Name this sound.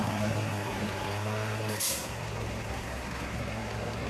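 bus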